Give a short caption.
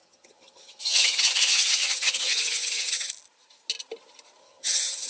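Hand stone-and-mortar work: a run of sharp clicks and knocks of stone.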